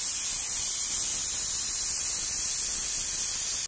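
Steam hissing out of a stainless-steel pressure cooker's vent as its weight is lifted with a ladle to let the pressure out before opening the lid. It is a loud, steady, high hiss that cuts off suddenly near the end.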